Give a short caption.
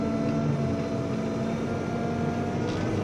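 Backhoe loader's diesel engine running under working load as the boom swings and the bucket works.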